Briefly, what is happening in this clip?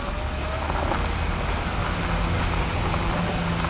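Car driving on a gravel forest road: steady noise of tyres on loose gravel.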